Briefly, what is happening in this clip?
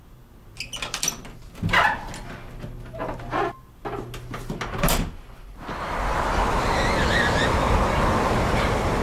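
Several brass deadbolts on an apartment door being worked by hand: a run of metal clicks and clunks, two of them louder knocks.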